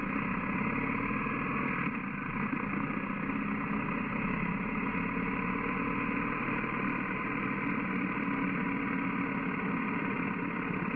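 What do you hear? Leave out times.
BMW GS boxer-twin motorcycle engine, first idling while stopped.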